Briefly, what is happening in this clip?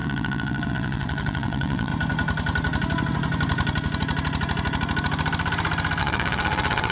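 Single-cylinder diesel engine of a two-wheel walking tractor running while it pulls a loaded trailer, with a fast, even knocking beat. Its note sags and picks up again a few times.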